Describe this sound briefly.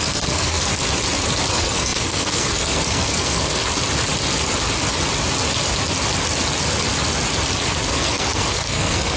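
Heavy rain pouring steadily onto a grass yard and wet ground: a dense, even hiss with scattered ticks of individual drops.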